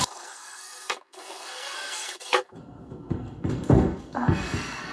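Cordless drill turning a small hole saw into the plastic wall of a trash can, in short runs with clicks between them. A sharp knock about four seconds in is the loudest sound.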